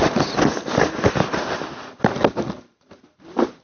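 Lego minifigures and plastic pieces being handled and shuffled, with small plastic clicks and rustling, then two sharp clicks about two seconds in.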